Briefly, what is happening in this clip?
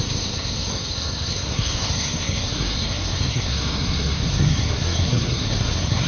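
A steady machine drone, heavy in the low end, with a thin high whine.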